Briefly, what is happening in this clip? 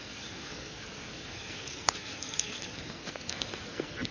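Cast net being gathered in the hands: faint rustling of the mesh with a few sharp clicks as its lead sinkers knock together.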